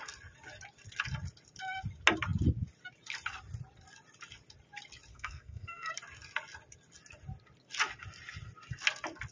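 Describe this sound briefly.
Wet fishing net being hauled by hand over the side of a boat, water dripping and splashing off it in irregular patters, with a few dull thumps.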